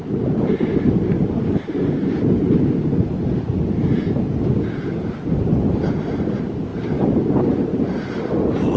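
Wind buffeting the microphone, a steady low rumble that rises and falls in strength.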